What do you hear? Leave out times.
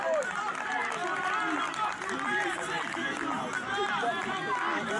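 Several footballers' voices shouting and chattering over one another as they celebrate a goal on the pitch.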